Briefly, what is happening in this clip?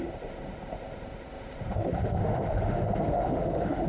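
Scuba diver's exhaled bubbles from the regulator, heard underwater.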